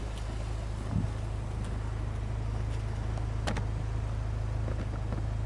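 Subaru Legacy B4 Blitzen 2005's EJ20 turbocharged flat-four idling steadily, heard at its twin exhaust tips, with one sharp click about three and a half seconds in.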